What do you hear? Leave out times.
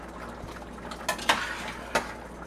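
Metal spoon stirring chicken pieces in sauce in a stainless steel pot: a string of irregular clinks and scrapes as the spoon knocks against the pot's sides.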